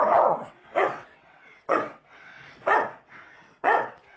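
Staffordshire bull terrier barking in bursts about once a second, about five barks in all, the first drawn out longer than the rest.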